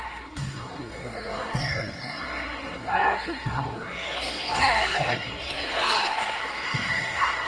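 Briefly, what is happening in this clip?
A volleyball rally in a reverberant gym: the ball is struck a few times with dull thuds, and sneakers squeak on the hardwood floor. Players and spectators call out throughout.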